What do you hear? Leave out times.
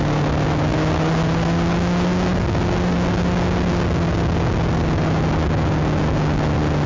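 Kawasaki ZX-14 inline-four engine running at speed, heard from the bike itself with a steady rush of wind noise.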